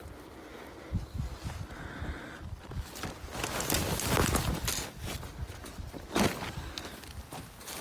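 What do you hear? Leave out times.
Footsteps and rustling through grass.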